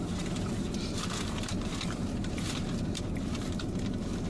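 Steady low rumble of a car cabin, with scattered faint clicks of people eating sandwiches and handling the paper wrapper.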